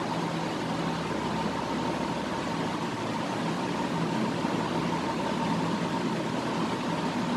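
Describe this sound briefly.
Steady background hiss with a faint constant hum, unchanging throughout.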